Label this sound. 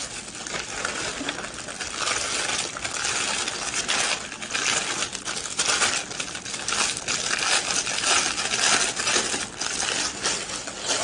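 plastic packaging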